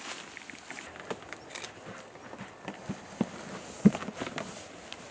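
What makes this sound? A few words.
rustling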